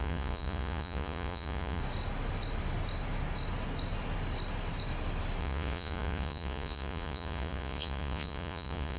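Cricket chirping in even, high chirps about three times a second, over a steady low rumble.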